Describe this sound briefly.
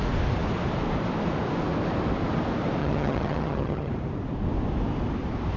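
Ocean surf washing and breaking in the shallows, a steady loud rush with wind buffeting the microphone.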